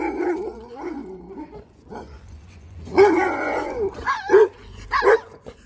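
Dogs barking at each other through a fence, a leashed chihuahua and a large dog behind it. The barks come in bursts: one at the start, a longer run about three seconds in, and several quick short barks near the end.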